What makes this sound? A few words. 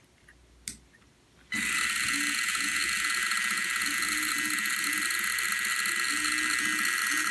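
gear motor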